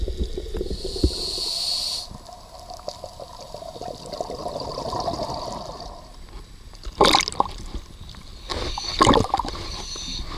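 Water noise picked up through an underwater camera: crackly bubbling at first, then a steady wash. Near the end come two loud, sharp water slaps against the camera, about two seconds apart.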